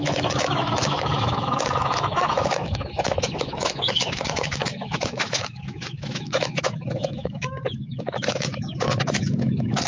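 Thin plastic drinking bottle crackling and crinkling in the hands while a hole is cut into its side with scissors: a run of sharp, irregular clicks and crackles.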